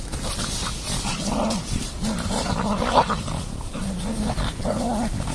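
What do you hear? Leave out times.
A Kerry Blue Terrier and a Soft-coated Wheaten Terrier play-fighting in dry leaves.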